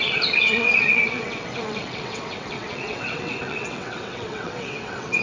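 Honeybees buzzing around an open nuc hive as a bee-covered frame is held up: a steady, faintly wavering hum. A few thin, high chirps sound over the first second or so and again about three seconds in.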